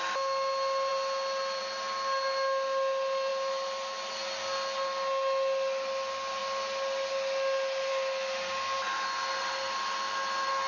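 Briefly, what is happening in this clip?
Wood router running at speed on a pantograph, its bit carving a spirograph pattern into a wooden disk: a steady high whine over a hiss of cutting.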